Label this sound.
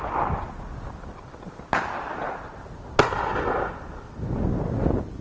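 shotgun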